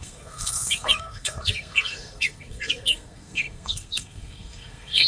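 A flock of six-week-old Red Ranger broiler chickens peeping: a string of short, high, falling chirps at uneven intervals, with one longer rising-and-falling call near the end.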